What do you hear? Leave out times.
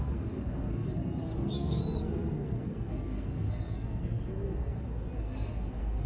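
Street ambience: a steady low rumble of the city.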